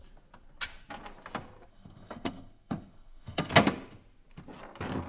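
Knocks, clicks and scrapes of hands working plastic parts inside a kayak hull, fitting a rod-tube bracket and wiring into a tight space. The loudest knocks come in a cluster a little past halfway.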